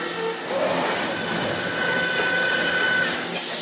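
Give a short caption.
The spindle of a Mazak Nexus HCN-6000-II horizontal machining center running at a steady speed, a steady whine of several tones.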